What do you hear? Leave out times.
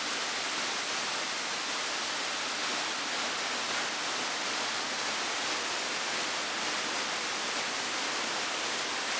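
Steady rushing of a cascading waterfall pouring down stepped rock ledges into a pool.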